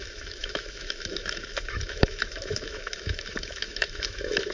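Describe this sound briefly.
Underwater sound picked up through an action camera's housing: muffled rushing and gurgling of water as a free-diver swims.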